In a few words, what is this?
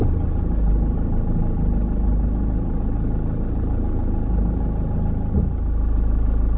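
car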